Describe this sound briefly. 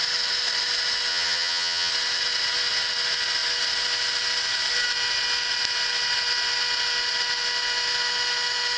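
CNC spindle driving a 6 mm two-flute HSS end mill, face-milling a 0.1 mm skim off a raw bronze block: a steady high-pitched whine, with the tones shifting slightly a couple of times as the cutter changes passes.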